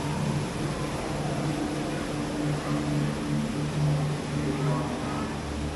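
Dark boat ride ambience: a steady rushing hiss with low droning hum tones that come and go, and a deeper hum joining near the end.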